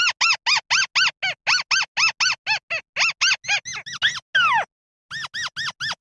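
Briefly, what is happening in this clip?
Buff-banded rail calling.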